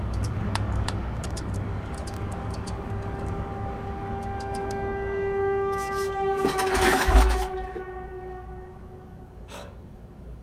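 A horn-like drone with several overtones swells over about eight seconds to a loud burst of noise and a low boom, then fades away. Light keyboard-typing clicks run through the first half.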